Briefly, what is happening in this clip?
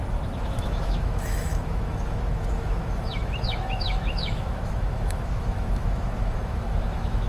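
Steady low outdoor rumble.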